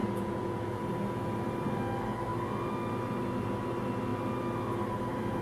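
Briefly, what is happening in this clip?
Stepper motors of a homemade belt-driven CNC plasma table driving the gantry and torch head through a dry run of a cutting program, with no arc struck.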